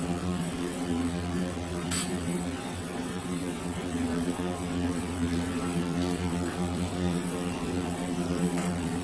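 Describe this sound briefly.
Steady electrical hum with a few light clicks.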